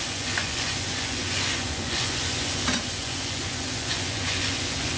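Minced beef with tomato and chili sizzling in a stainless steel wok as a spatula stirs it, scraping the pan and knocking against it a few times.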